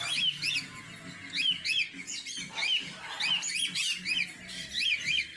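Chorus of many small caged birds chirping, quick high chirps repeating and overlapping without a break.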